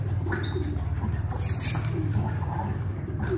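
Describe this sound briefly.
A scatter of short high-pitched chirps and squeaky calls.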